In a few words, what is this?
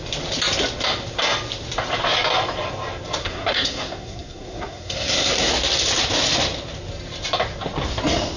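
plastic wrap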